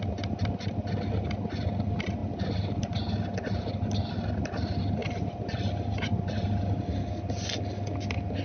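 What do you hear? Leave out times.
Felt-tip marker scratching across paper in many short strokes as a space is coloured in.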